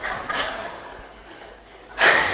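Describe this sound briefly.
Laughter in a TV quiz studio: a few short laughs.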